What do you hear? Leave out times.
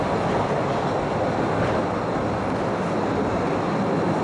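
Postojna Cave railway's open passenger cars running along the track, heard from aboard: a steady rolling rattle of wheels on rail.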